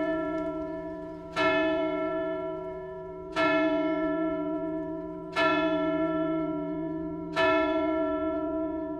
Sound effects > Other mechanisms, engines, machines
250702 08h01 Albi Eglise de la Madeliene - Bells
Subject : Recording the 8am church bells of Albi Madeleine. They ring around 08:00:55s Date YMD : 2025 July 02 Location : Albi 81000 Tarn Occitanie France. Sennheiser MKE600 with stock windcover P48, no filter. Weather : Small wind/breeze of air, grey sky 22° 84% humidity. Processing : Trimmed in Audacity. Notes : Tips : With the handheld nature of it all. You may want to add a HPF even if only 30-40hz.